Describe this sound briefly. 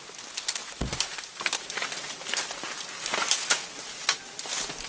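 Dry branches, twigs and leaves crackling and rustling as a person pushes through thick undergrowth, with many small snaps of twigs breaking.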